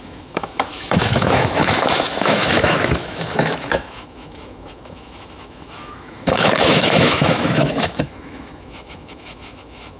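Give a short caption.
A measuring cup scooping bread flour from a paper flour bag and tipping it into a glass bowl.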